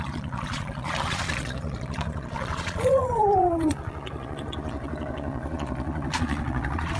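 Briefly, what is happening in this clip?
Hands sloshing and splashing in shallow muddy water while groping in the mud for fish.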